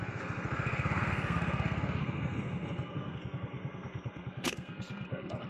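An engine running steadily with a fast, even pulse, and a sharp click a little before the end.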